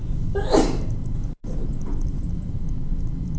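A single sneeze, short and sharp, about a second in, over a steady low room hum. The audio cuts out for an instant shortly after, and faint light ticks of a stylus on a tablet screen come and go.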